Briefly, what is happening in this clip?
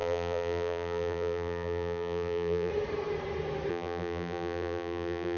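Running sound inside a JR E231-0 series electric commuter car: a steady rumble from the wheels on the track, with a motor whine that slides slowly down in pitch as the train decelerates on its approach to a station.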